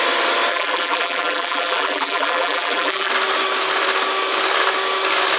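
Cuisinart five-speed electric hand mixer running steadily, its beaters whipping egg whites in a ceramic bowl toward stiff peaks. The motor's whine shifts in pitch about two and a half seconds in.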